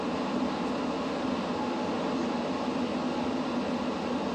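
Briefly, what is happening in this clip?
Steady in-cabin running noise of a rubber-tyred Montreal Metro train moving through a tunnel, a loud even rumble.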